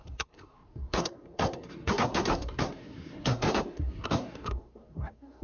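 A rapid volley of shotgun shots from several hunters, more than a dozen cracks over about four seconds, mixed with goose honking. The shooting stops about four and a half seconds in and the honking goes on.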